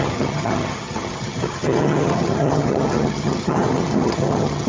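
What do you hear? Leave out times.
Thunderstorm: thunder rumbling over steady rain. The same stretch of storm sound repeats, each round opening with a loud clap and roll of thunder that dies into rain, with brief cut-outs to silence between rounds.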